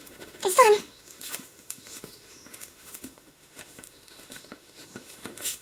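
Wooden modelling stick scratching and tapping on a plastic sleeve as cold-porcelain petals are pressed thin inside it: a run of small clicks and rubs. A brief, loud pitched squeal with bending pitch comes about half a second in.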